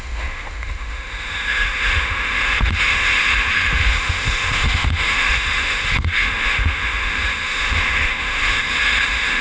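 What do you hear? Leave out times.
Wind buffeting the camera microphone in a steady low rumble during a fast descent on snow.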